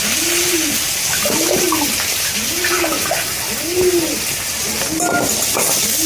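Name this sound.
dove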